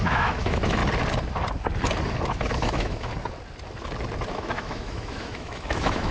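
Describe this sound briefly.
Mountain bike rolling fast down a dirt singletrack: tyres rumbling over the dirt and the bike rattling and clattering over bumps, with many short knocks.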